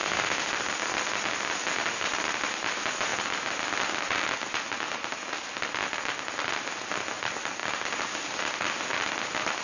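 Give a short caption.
Bright Star Wizards Wands hand-held firework fountains burning: a steady, loud hissing spray of sparks full of rapid crackles.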